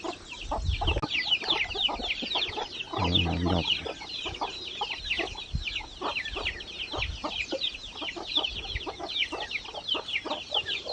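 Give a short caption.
Chickens clucking and calling, a constant chatter of many short, high, falling calls, with a few low thumps here and there.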